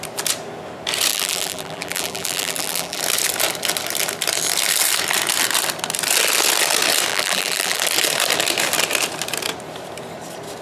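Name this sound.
plastic packaging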